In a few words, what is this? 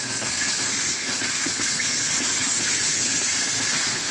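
freight train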